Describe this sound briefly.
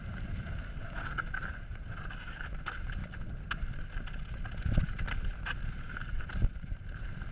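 Mountain bike descending a rough dirt trail: wind buffeting the microphone and the bike rattling, with sharp knocks now and then as it hits bumps and roots. A steady high hum runs underneath.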